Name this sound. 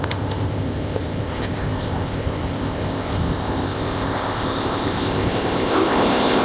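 ocean surf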